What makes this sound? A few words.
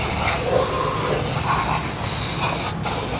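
air spray gun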